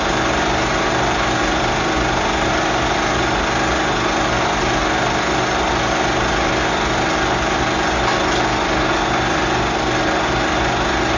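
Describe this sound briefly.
Film projector running steadily: an even motor whir with a fast, regular flutter from the film mechanism.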